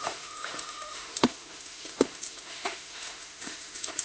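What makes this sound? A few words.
footsteps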